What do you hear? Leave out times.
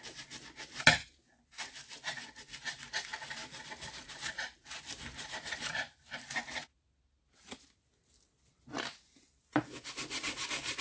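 Hand sanding a screwdriver with sandpaper in quick back-and-forth rubbing strokes.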